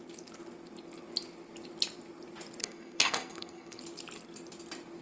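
Wet splashing and spoon clicks as chicken is stirred into a pan of simmering broth and egg noodles, the loudest splash about two and a half seconds in, over a steady faint hum.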